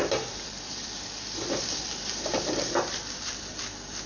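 Fried rice sizzling in a wok over a gas flame as it is tossed and stirred, with the spatula scraping and knocking against the wok several times.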